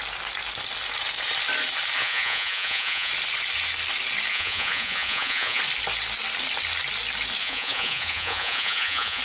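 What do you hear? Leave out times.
Whole fish frying in hot oil in a cast-iron skillet.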